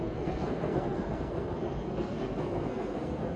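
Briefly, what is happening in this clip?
R188 subway train moving through the station, wheels clacking over the rails under a steady running hum.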